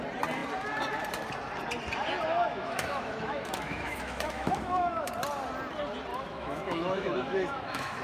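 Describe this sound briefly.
Echoing murmur of voices in a sports hall, with a few sharp clicks of a badminton racket tapping the shuttlecock.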